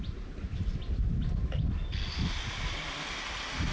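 Wind rumbling on the microphone, with a steady hiss setting in about halfway through.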